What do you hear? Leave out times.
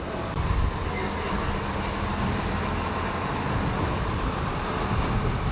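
Street traffic.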